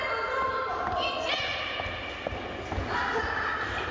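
Voices in a large, echoing gym hall, with a few dull thumps against the floor.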